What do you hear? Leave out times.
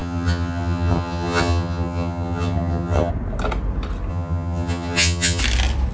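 Small metallic clicks and scrapes of a Phillips screwdriver turning out the screws of an all-in-one PC's metal stand hinge.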